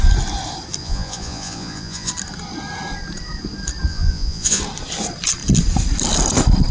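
Rustling and low bumps of a clip-on microphone rubbing against a shirt as the wearer bends and works a person's leg on a massage table, heaviest a little past halfway. A faint steady high tone runs underneath.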